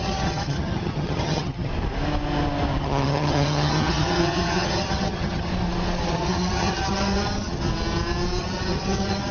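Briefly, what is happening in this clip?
Rotax DD2 kart's 125 cc two-stroke engine at racing pace, heard from the driver's seat.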